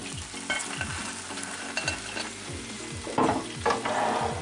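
Hot oil in an electric deep fat fryer sizzling as the wire basket of fried chicken is lifted out, with a few knocks of the basket and handle, the loudest about three and a half seconds in.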